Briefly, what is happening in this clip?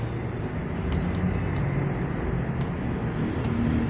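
A steady low rumble throughout, with a few sharp metallic clicks and knocks.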